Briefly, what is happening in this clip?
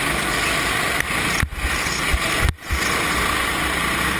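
Racing go-kart engine heard from onboard, running hard through a lap with its pitch rising and falling as the throttle opens and closes for the corners.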